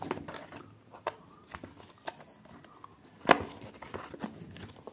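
A cardboard phone box being handled and slid out of its paper sleeve: scattered scrapes, rustles and light taps, with one sharp knock about three and a half seconds in.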